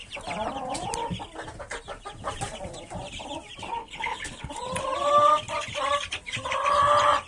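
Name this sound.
chicken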